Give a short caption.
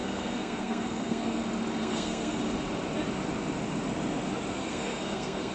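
Cabin noise of a 2019 MAN Lion's City CNG city bus under way: the gas engine and driveline give a steady hum over road noise.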